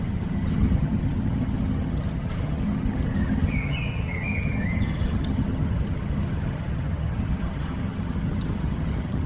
dripping water below Pont Adolphe, sound of traffic
(Olympus LS5, Primo EM172)